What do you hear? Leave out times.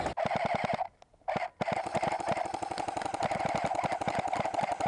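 Airsoft M4A1 rifle firing long full-auto bursts.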